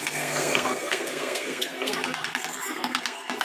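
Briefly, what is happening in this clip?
Wooden mallet striking a chisel into a carved wooden panel in irregular taps.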